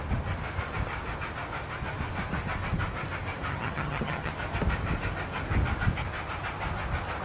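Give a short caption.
Steam locomotive 3801 working, its exhaust beating in a fast, even rhythm with hissing steam.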